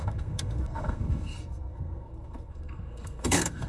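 Delivery van cabin on the move: steady low engine and road rumble with small scattered clicks and rattles. A short, louder noise comes about three and a half seconds in.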